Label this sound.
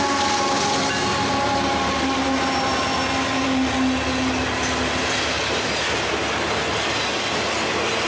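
freight train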